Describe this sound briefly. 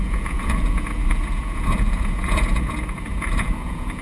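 Car engine driven hard on an autocross run, its pitch rising and falling repeatedly as the driver accelerates and lifts between cones. Wind noise runs underneath.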